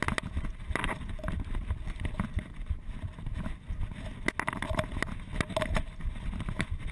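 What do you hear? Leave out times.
Mountain bike riding down a bumpy grass track: the frame and parts rattle and knock irregularly over a low rumble of the tyres.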